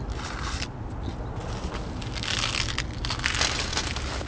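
A thin black plastic nursery pot being handled and squeezed to loosen a pot of lithops seedlings, with the plastic crinkling and the gritty soil mix crunching inside. The crackling is busiest past the middle, and there is one sharp click near the end.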